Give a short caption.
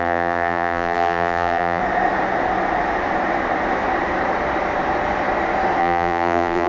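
1996 Tube Stock's GTO-VVVF traction inverter and motor whine over rail running noise.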